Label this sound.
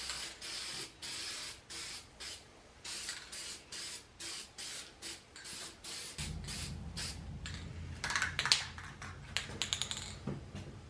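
spray paint can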